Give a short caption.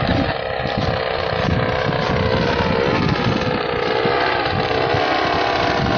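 Paramotor trike's engine and propeller flying past.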